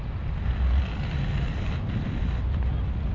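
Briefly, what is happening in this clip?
Steady low rumble of heavy machinery running.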